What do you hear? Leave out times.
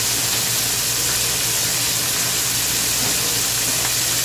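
Battered chicken wings deep-frying in hot oil in a pan: a steady sizzle.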